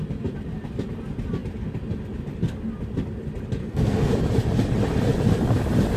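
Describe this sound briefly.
Passenger train running at speed, heard from its open doorway: a steady rumble and clickety-clack of wheels on rail.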